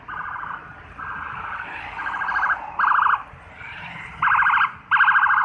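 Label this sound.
cicada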